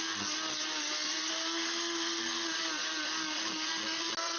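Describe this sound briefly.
Angle grinder with a sanding disc running and sanding pine boards: a steady motor whine over a scratchy sanding hiss, the pitch shifting slightly now and then.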